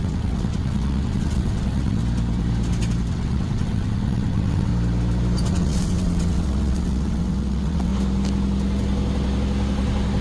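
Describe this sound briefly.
Motor vehicle engine running steadily, with a few brief clicks or rattles over it.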